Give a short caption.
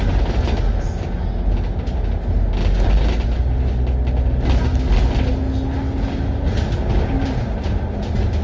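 Bus engine and road rumble heard from inside a moving double-decker bus: a loud, steady low drone with a constant hum and scattered light clicks.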